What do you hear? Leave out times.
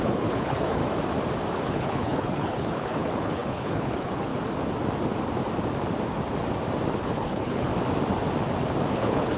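Steady road and wind noise of a 2002 BMW E46 330ci cruising at an even speed, tyres rolling on asphalt, with no distinct engine note standing out.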